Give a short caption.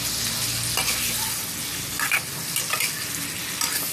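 Prawns sizzling in a wok while a metal spatula stirs them: a steady frying hiss broken by irregular sharp clinks and scrapes of the spatula against the pan.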